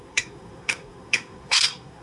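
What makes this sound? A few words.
finger snap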